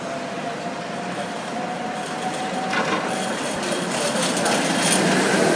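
ČKD Tatra T6 tram approaching and passing close by, its wheels running on the rails and growing steadily louder, with clicking and rattling in the middle and a rushing noise as it draws alongside.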